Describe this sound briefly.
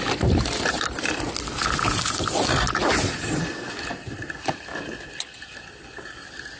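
Light rustling and scattered knocks and clicks from fishing tackle being handled aboard a jon boat.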